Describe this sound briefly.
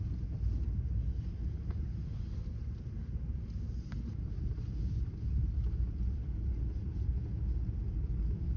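Steady low rumble of a vehicle driving over a rough, snow- and slush-covered forest road, heard from inside the cabin.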